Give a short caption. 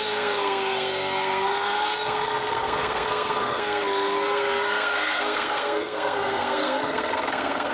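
Holden VY SS Commodore's V8 revving hard in a burnout.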